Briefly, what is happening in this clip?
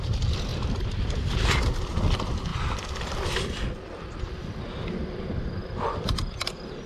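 Mountain bike rolling fast downhill over dirt and grass, with wind rushing over the microphone and the bike rattling over bumps.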